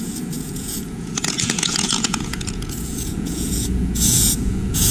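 Aerosol can spraying graphite onto a metal sheet in short hissing bursts, two of them near the end. A quick run of sharp rattling clicks comes in the middle.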